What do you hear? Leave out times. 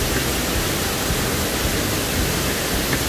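Steady, even rush of water from a waterfall.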